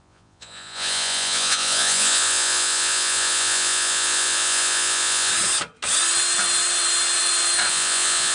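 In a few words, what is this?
drill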